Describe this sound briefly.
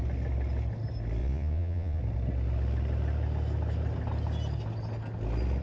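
Diesel engine of a Caterpillar crawler bulldozer running, with its steel tracks clattering as it drives past.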